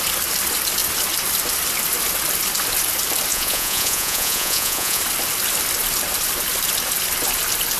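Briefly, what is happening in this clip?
Steady rain falling, an even hiss of drops with fine ticks, and water dripping from a roof eave.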